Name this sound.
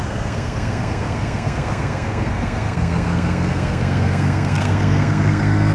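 engine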